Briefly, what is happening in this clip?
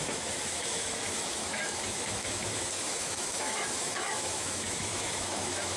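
Diced zucchini, squash, bell pepper and onion sizzling in oil on a hot Blackstone flat-top griddle, with a steady frying hiss.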